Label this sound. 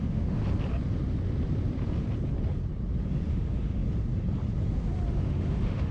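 wind noise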